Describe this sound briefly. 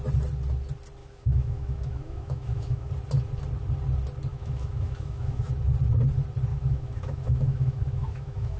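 Irregular muffled low bumps and thumps from hands working on a tabletop, with faint small clicks and rustles, as a wooden toothpick dabs acrylic paint from a plate onto a hand-held egg.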